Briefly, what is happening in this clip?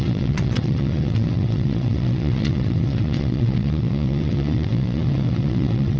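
Airliner cabin noise heard from inside the plane: the steady low drone of the engines and the air rushing past the fuselage, with a few faint ticks.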